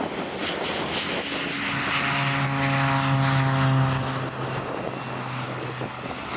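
Cessna 208B Grand Caravan's PT6A turboprop engine and propeller at takeoff power as the aircraft passes and lifts off. A steady low propeller hum with a higher whine above it swells to its loudest about three and a half seconds in, then fades as it climbs away.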